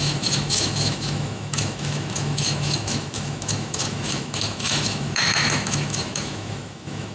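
Spoon scraping and clicking against a ceramic plate while stirring a gritty scrub of salt and baby cereal with olive oil. The sound is faint, with a louder flurry of scrapes about five and a half seconds in, then fades near the end.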